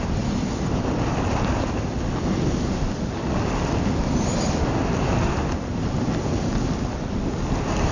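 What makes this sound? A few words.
surf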